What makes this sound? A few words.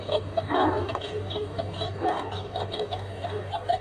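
moka pot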